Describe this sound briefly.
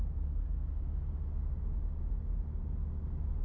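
Steady low rumble of a car driving on a paved road, heard from inside the cabin: tyre and engine noise.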